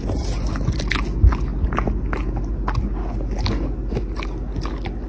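An Australian Shepherd chewing a hard, chewy chicken stick treat: irregular crunching bites, about two or three a second.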